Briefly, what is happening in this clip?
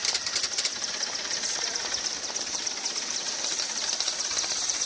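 Large Mil Mi-8-family transport helicopter hovering low and setting down close by: the main rotor's rapid, even thudding over a steady high turbine whine.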